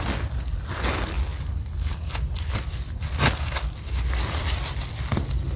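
Dry beech leaves rustling and crackling as a hand works through the leaf litter, with one sharper snap about three and a half seconds in as a small porcini mushroom is pulled from the ground.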